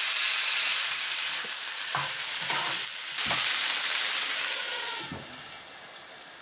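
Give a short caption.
Chicken drumsticks sizzling in a hot frying pan with ginger and soy sauce while they are stirred, with a few knocks of the utensil against the pan.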